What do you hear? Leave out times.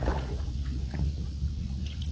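Kayak paddle strokes.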